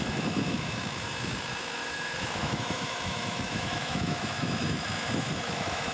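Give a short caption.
Hurricane 550 radio-controlled model helicopter spooling up from standstill.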